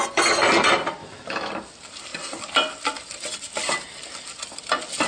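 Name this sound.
spoon stirring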